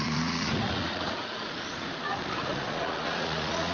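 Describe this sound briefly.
Modified off-road Land Rover's engine revving up and down in repeated surges as it climbs a steep rocky mound.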